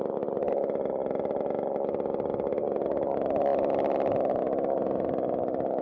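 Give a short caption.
Chainsaw engine running steadily at constant speed.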